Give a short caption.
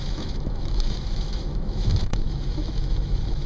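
Steady low rumble of a car's engine and tyres on a wet road, heard from inside the cabin, with a hiss of light rain.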